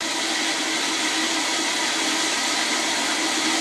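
Commercial flushometer toilet running nonstop, a steady loud rush of water with a faint hum through it: the malfunctioning flush valve will not shut off.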